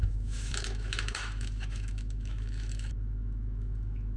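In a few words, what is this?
knife chopping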